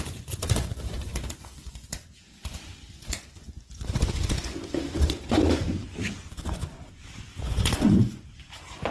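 Budgerigar flapping its wings in several irregular flurries while thrashing on a tile floor, its wings and claws brushing, tapping and scrabbling on the tiles. The bird cannot lift off the floor, a sign that something is wrong with it that the owner cannot explain.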